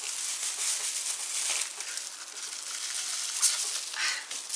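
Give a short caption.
Thin plastic bag of berries crinkling as the air is sucked out of it by mouth to flatten it for freezing: a long continuous hiss and rustle.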